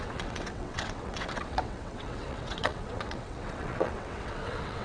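Socket ratchet clicking as the timing-belt tensioner roller's bolt is unscrewed: a string of quiet, irregular clicks, with one sharper metal clink near the end.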